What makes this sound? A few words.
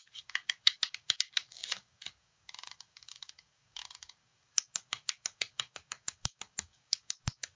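lego bricks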